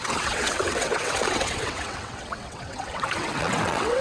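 Sea water splashing and washing in the shallows, with a short high child's voice near the end.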